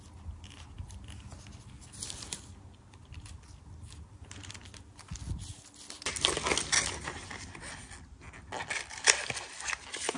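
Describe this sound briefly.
Disposable plastic gloves and plastic packaging crinkling and rustling as small items are handled and pulled from a drawstring pouch, with scattered light clicks.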